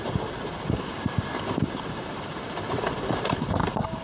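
Scattered light clicks and knocks inside a parked car with its engine not running, a few close together near the end, typical of a camera being handled and moved.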